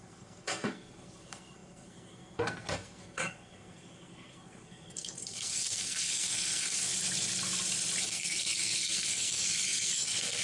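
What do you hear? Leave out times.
Kitchen tap running into a stainless steel sink, water splashing over raw meat and fish pieces in a plastic tub as they are rinsed.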